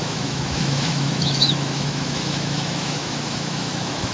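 Steady low hum of an engine running, with two short high chirps of a small bird, one about one and a half seconds in and one near the end.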